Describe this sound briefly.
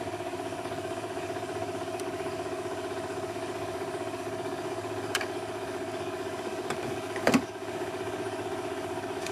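A few loud, noisy bursts of handling.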